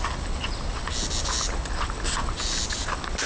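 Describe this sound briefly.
Birds chirping in the evening, scattered short high calls.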